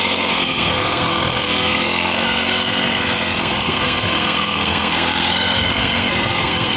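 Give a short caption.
Brush cutter engine running under load as its blade swings through tall grass.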